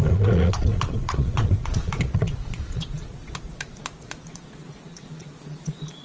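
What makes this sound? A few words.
oil pouring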